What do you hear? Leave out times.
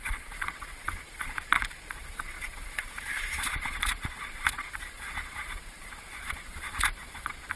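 Mountain bike rolling over a stony dirt singletrack: a run of rattling clicks and knocks from the bike over the stones, with wind rumble on the microphone.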